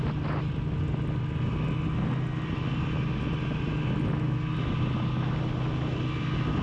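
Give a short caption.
Snowmobile engine running steadily at travelling speed.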